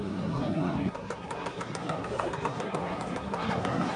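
A motor scooter engine revving, rising in pitch and cutting off suddenly about a second in, with people talking around it.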